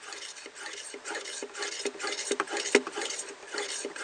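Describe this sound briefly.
A diamond sharpening bar scraping along a steel knife blade clamped in a sharpening jig, a busy run of quick gritty strokes and small metallic clicks.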